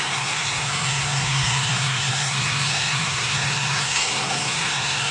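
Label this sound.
power tool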